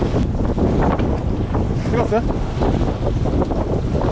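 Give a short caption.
Wind buffeting the microphone aboard a boat at sea, a steady low rumble with the wash of choppy water.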